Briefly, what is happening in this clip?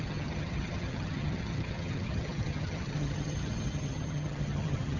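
City street traffic.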